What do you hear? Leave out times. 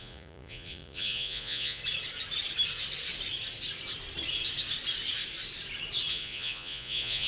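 A flock of exhibition budgerigars chattering together: a dense, continuous mix of chirps, warbles and squawks from many birds at once.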